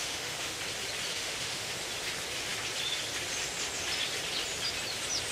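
Outdoor ambience: a steady rustling hiss, with several short, high bird chirps from about halfway through.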